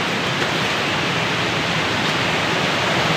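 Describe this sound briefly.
Rain falling steadily on the forest foliage in a sudden shower, an even hiss that grows slightly louder.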